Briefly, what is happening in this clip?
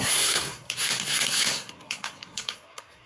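Small electric gear motor and low-speed, high-torque gearbox of a homemade remote-control model tractor whining and grinding as it drives across a tiled floor.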